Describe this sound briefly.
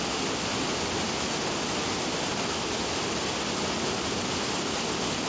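Steady, loud rush of a fast-flowing, muddy river pouring over rocky rapids and a waterfall.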